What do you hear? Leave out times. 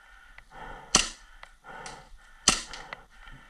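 Airsoft guns firing: sharp single shots and short groups of shots.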